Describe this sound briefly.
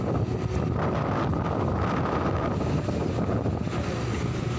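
Steady drone of heavy machinery with a thin, steady whine above it, and strong wind buffeting the microphone.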